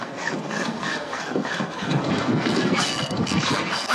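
Choppy sea slapping and splashing against a plastic fishing kayak, with wind on the microphone. Short high chirps repeat through the first half, and a thin steady whine comes in near the end.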